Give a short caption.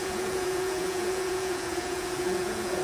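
Hose-fed pneumatic rock drill running steadily against a coal-mine face: a continuous hiss of compressed air over a steady hum that wavers only slightly in pitch.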